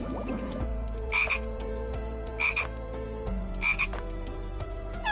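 Frog croaking: three short double croaks about a second and a quarter apart. Near the end a different animal call with a falling, wavering pitch begins.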